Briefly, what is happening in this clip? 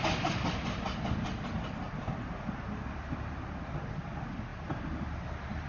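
Narrow-gauge steam locomotive Southern E762 "Lyn" moving off with its carriages, a low running rumble throughout.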